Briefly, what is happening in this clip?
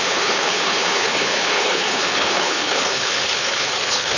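2007 Honda Accord Type S i-VTEC four-cylinder engine being revved, free-revving.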